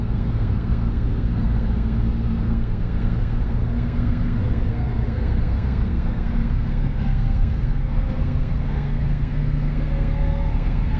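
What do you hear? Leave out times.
103 series electric train heard from inside its motor car (MoHa 103), running under a steady low rumble of wheels on rail.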